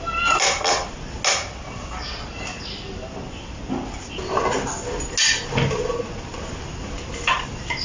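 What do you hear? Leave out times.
Wooden parts of a pinewood tensegrity table knocking and clinking against each other as they are handled: a series of sharp, irregular clacks.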